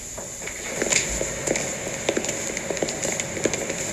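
Old-film crackle: a steady high hiss with irregular faint clicks and pops scattered through it.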